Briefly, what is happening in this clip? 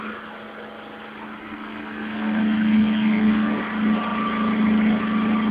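Greencut 3.5 kW three-phase petrol generator running steadily with an even, pitched hum.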